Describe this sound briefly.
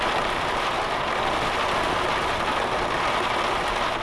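Heavy rain falling steadily on the roof of a camper van, heard from inside.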